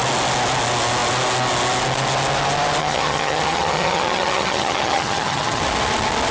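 Yamaha KT100 two-stroke piston-port kart engine at racing revs. Its pitch sags a little, then climbs steadily from about halfway in as the kart accelerates, over a constant rushing hiss.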